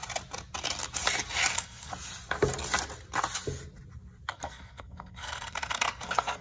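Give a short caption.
Scissors snipping through a sheet of paper, an uneven run of cuts with the paper rustling as it is turned.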